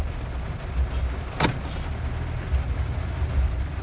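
Low, steady rumble of a car driving, heard from inside the cabin, with a single sharp click about one and a half seconds in.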